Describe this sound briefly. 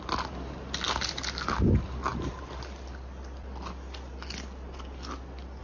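Crisp deep-fried katori cup filled with chicken chaat crunching as it is broken apart.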